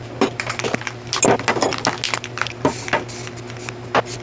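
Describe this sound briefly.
Aerosol spray-paint can hissing in short bursts while small steel kart parts clink and knock as they are moved about on a workbench, over a steady low hum.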